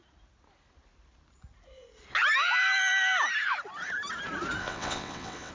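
A spider monkey gives one loud, drawn-out call about two seconds in, its pitch rising and then falling, followed by quieter, rougher sounds.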